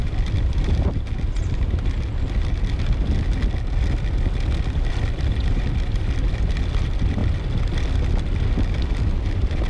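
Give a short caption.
Wind buffeting the microphone of a camera on a moving bicycle, a loud steady rumble.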